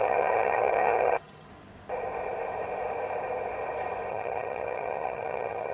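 Leak noise heard through the ground microphone of an acoustic water leak detector: a steady, narrow-band hiss. It cuts out about one and a half seconds in, then returns at a lower level for the next measurement point.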